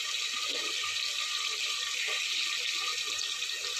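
Sliced onions and garlic cloves sizzling as they fry in hot oil for a tempering: a steady hiss with light crackles.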